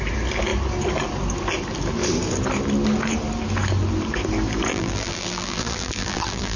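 Close-miked chewing of a khinkali dumpling, with scattered short mouth clicks.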